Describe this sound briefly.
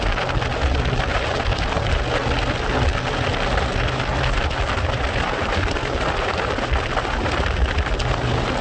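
Steady wind rush over the microphone mixed with motorcycle engine and road noise while riding at speed.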